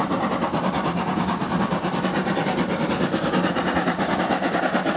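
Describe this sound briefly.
Two 0-6-0 saddle tank steam locomotives working a train hard, their exhaust a steady, continuous sound.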